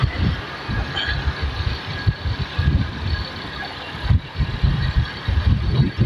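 Motorcycle being ridden along a road: steady engine and road noise, with uneven low rumbling gusts of wind buffeting the microphone.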